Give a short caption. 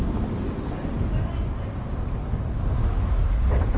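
Urban street ambience picked up by a walking handheld camera: a steady low rumble dominates.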